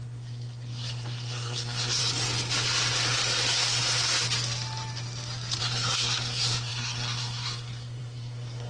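Crinkling and rustling of something handled in gloved hands, building up about half a second in, loudest around the middle and dying away near the end, over a steady low hum.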